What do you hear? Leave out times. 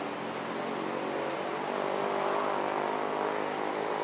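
A motor engine running.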